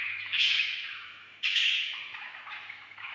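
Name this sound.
budgerigar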